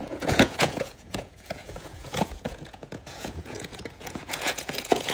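Hands opening a cardboard Bowman baseball-card box: cardboard flaps scraping and tearing, with scattered sharp taps and clicks, then a louder rustle near the end as the foil-wrapped packs are pulled out.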